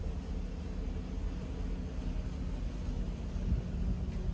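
Boat engine running steadily: a low rumble with a faint steady hum, from a yacht under way.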